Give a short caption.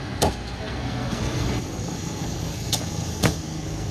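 Heavy cleaver chopping through roast duck onto a wooden chopping block.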